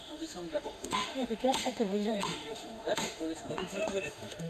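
Butcher's cleaver chopping beef on a wooden log chopping block: about seven sharp chops, unevenly spaced roughly every half second to second.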